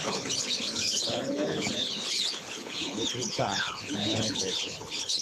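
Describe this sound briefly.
Many small caged birds chirping at once: a dense, continuous chatter of short high chirps, many of them sliding downward.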